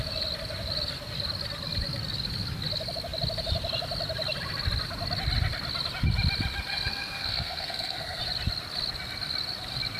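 Crickets chirping steadily in a fast, even pulse throughout. A lower pulsing animal call rises over it several times, each call lasting one to two seconds. A few short low thumps stand out, the loudest about six seconds in.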